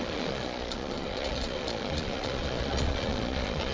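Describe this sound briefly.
Class 108 diesel multiple unit running along the line, heard from its carriage window.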